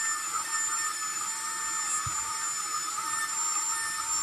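Trim router running steadily with a faint high whine while routing the lock recess into the edge of a wooden flush door.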